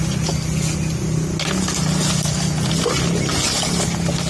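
Small wet fish being scooped with a plastic cup in a plastic basin: a wet, slithering patter of fish with light knocks and scrapes of the cup against the tub, over a steady low hum.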